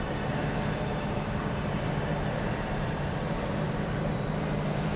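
Steady low hum and hiss of building ventilation or air conditioning, unchanging throughout.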